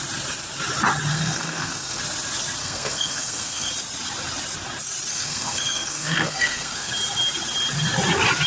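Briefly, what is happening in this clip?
Compressed-air gravity-feed spray gun hissing steadily as it sprays paint, with a few sharp knocks.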